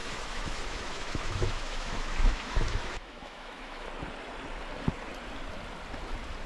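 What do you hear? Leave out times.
Rocky mountain brook flowing, a steady rushing of water with scattered low thumps.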